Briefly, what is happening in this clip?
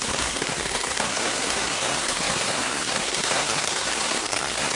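Steady wind rush on the microphone, mixed with continual crackling and rattling from a mountain bike rolling fast over a rough dirt trail.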